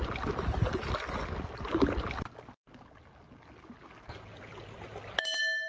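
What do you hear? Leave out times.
Running floodwater over sand, heard as a steady rushing hiss that changes abruptly at several cuts between clips.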